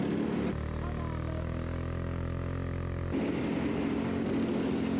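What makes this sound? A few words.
go-kart engine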